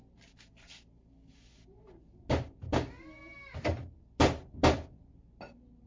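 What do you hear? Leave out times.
Hammer blows on the wooden formwork for a concrete post, coming in short groups of two or three sharp knocks.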